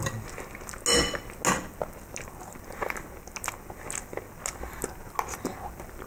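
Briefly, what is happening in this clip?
Eating sounds.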